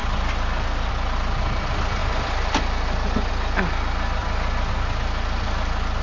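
Strong gusting wind buffeting the microphone as a steady, loud low rumble, with two faint clicks about halfway through.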